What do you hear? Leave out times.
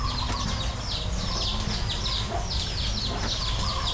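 A bird chirping over and over.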